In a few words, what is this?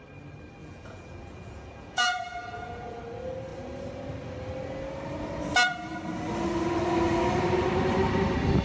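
train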